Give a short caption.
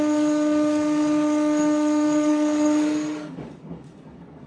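An electric railway car's air whistle, worked by a pull cord in the cab, sounding one steady tone in four blasts: long, long, short, long. This is the grade-crossing warning signal for a road crossing ahead. The car's running rumble continues between the blasts.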